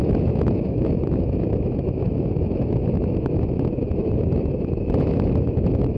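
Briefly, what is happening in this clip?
Wind buffeting the microphone of a camera mounted on a BMW K1600 GTL motorcycle riding at road speed, a dense fluttering rumble over the running of the bike's inline-six engine.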